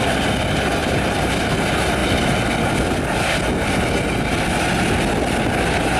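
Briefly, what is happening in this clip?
Claas Lexion 530 combine harvester running steadily while harvesting, a loud continuous machine drone with no changes.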